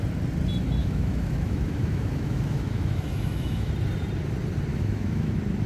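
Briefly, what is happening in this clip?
Steady city street traffic, the engines of passing motor vehicles making a continuous low rumble and hum.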